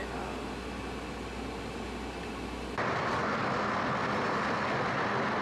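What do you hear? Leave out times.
Semi-truck driving on a freeway, heard from the cab.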